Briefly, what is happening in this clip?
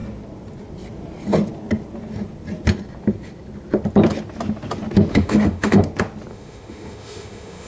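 Scattered knocks and clunks of a motorcycle's rear wheel, brake caliper bracket and axle spacer being shifted and fitted by gloved hands.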